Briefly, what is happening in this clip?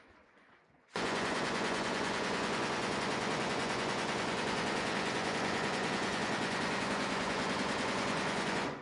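M240 belt-fed 7.62 mm machine gun firing from inside a room.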